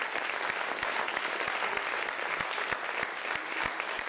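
Audience applauding steadily: many hands clapping together, with individual sharp claps standing out close by.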